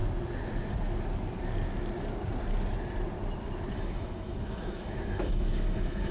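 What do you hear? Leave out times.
Steady low rumble of wind on a bicycle-mounted action camera's microphone, with tyre rolling noise.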